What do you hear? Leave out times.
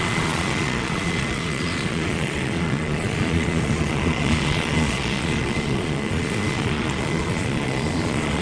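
Combine harvester running while cutting a grain crop: a steady engine and threshing drone with a thin high whine over it, growing slowly louder as the machine approaches.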